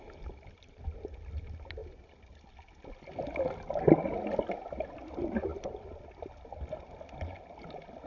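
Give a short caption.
Muffled underwater sound from a waterproof action camera's housing: irregular water sloshing and low rumble from surge over the reef.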